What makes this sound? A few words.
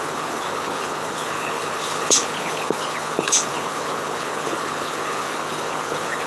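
bush warbler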